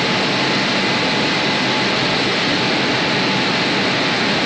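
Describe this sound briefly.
WashTec rollover gantry car wash machine running over a car: a steady loud rushing noise with a faint high whine.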